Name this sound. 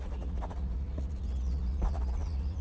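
box handling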